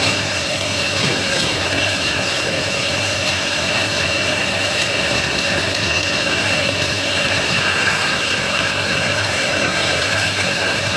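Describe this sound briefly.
Electric saw-sharpening machine running steadily, its grinding wheel dressing the teeth of a 1 m diameter circular saw blade with a constant hum and a high whine.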